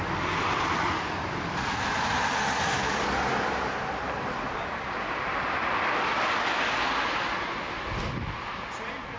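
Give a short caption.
Road traffic on a street.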